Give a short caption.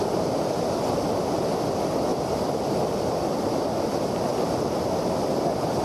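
Creek whitewater rushing steadily, with water pouring over a rock ledge and churning through a rapid.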